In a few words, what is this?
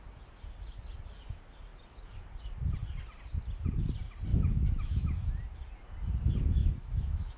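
wind and birds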